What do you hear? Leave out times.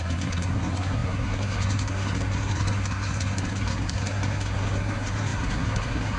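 Argo 750 HDI ATV's Kohler V-twin engine running steadily at raised revs while the drive chains turn.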